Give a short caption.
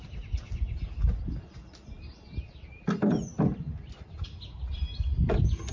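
Wooden end tables being lifted and set down on concrete, giving a series of irregular knocks and thumps. Birds chirp in the background.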